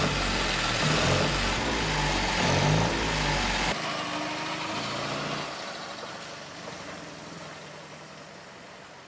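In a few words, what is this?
car engine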